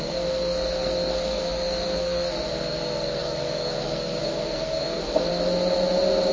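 ROV's electric thrusters running with a steady whining hum, several tones that shift slightly in pitch as the motors change speed, over a low rumble and a faint high tone.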